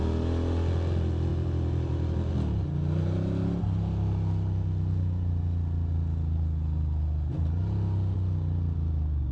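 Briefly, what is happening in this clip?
Ducati Monster 620's air-cooled L-twin engine pulling the bike along a street.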